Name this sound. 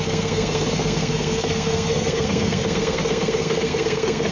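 car engine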